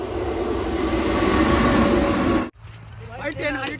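A train passing close by: a loud, steady rumble that builds and cuts off abruptly about three-quarters of the way through, followed by a shouting voice near the end.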